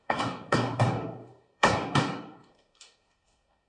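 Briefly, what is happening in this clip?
Soaked willow sticks knocking against each other: about eight sharp wooden clacks in uneven groups, each with a short ringing tail, as long base sticks are pushed through split base sticks for a woven basket base.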